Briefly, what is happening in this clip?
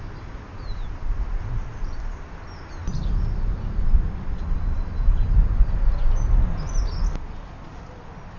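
Outdoor ambience.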